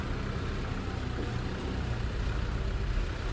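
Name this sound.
heavy machinery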